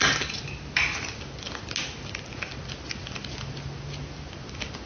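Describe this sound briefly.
Soft modelling clay being pulled apart and dropped onto sticky slime in a glass bowl.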